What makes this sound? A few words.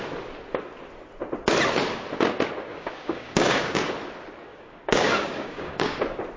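firework cake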